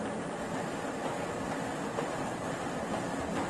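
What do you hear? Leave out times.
Pedal-driven bicycle drivetrain and the launcher's spinning wheels whirring steadily, with faint steady hums.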